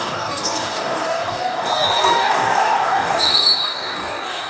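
Basketball bouncing on a gym court during play, with voices echoing in the hall. Two brief high squeaks come about two seconds and three and a half seconds in.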